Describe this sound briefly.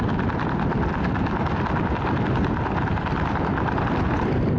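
Loud, steady wind rushing over the microphone of a skydiver's helmet camera under an open parachute canopy.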